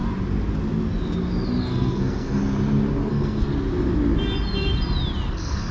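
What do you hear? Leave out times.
Street traffic running steadily as a low rumble, with a few short high chirps that fall in pitch.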